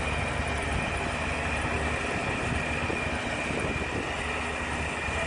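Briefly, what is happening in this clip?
A dump truck's diesel engine runs with a steady high whine as the bed tips and unloads soil.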